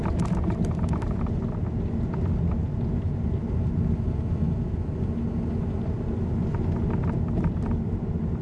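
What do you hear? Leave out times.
Car engine and tyre noise heard from inside the cabin while driving at steady speed: a continuous low rumble with a constant hum.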